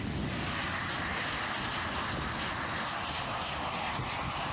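Jet engines of a Ryanair Boeing 737 on final approach passing low and close: a loud, steady rushing roar with a thin high whine, growing louder in the first second and then holding.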